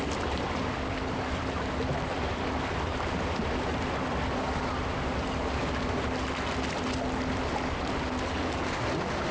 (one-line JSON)
{"title": "漁福漁港, Hsiao Liouciou Island - Small pier", "date": "2014-11-01 16:15:00", "description": "Waves and tides, Small pier\nZoom H2n MS +XY", "latitude": "22.35", "longitude": "120.39", "timezone": "Asia/Taipei"}